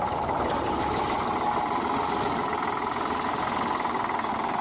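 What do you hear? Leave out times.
Diesel farm tractor engines running steadily at low speed.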